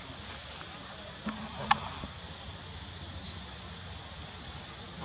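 Steady high-pitched drone of insects, with a single sharp click about two seconds in.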